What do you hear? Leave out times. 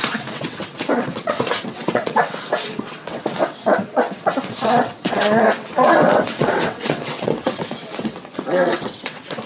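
Three-week-old American bully puppies playing: short bursts of puppy whimpering and growling.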